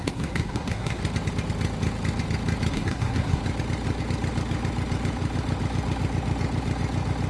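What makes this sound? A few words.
lawnmower engine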